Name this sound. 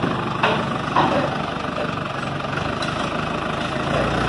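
tractor engine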